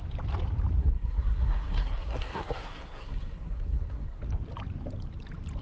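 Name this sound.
fish splashing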